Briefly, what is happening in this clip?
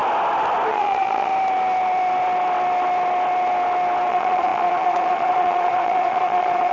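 Spanish-language football commentator's goal call.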